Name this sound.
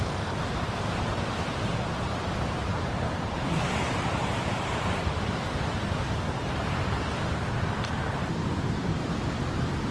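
river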